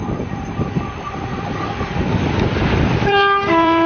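Train running past with a steady rumble, and about three seconds in its two-tone horn sounds: a short higher note, then a longer lower one.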